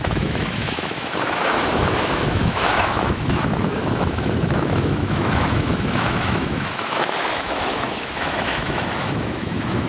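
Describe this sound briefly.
Wind rushing over the microphone while skiing, mixed with the hiss and scrape of skis sliding on snow.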